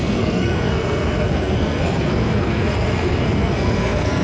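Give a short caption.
London Underground S8 Stock electric train pulling out of the station and running past at close range, a steady rumble and rattle of wheels on rail with a faint rising electric whine as it gathers speed.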